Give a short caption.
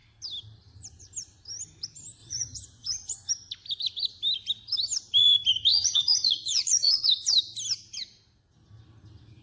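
White-eyes (pleci) twittering in rapid, high-pitched chirpy phrases.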